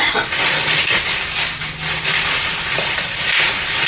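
Rustling and small handling noises from rummaging in a bag, with a cough about a second in.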